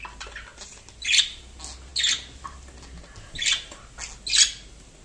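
Budgerigars calling in a cage: soft short chirps, then four loud, harsh calls spaced about a second apart.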